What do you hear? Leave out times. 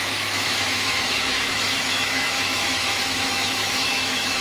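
Band sawmill driven by an inline diesel engine, running steadily with a dense mechanical drone while a log is fed through the blade.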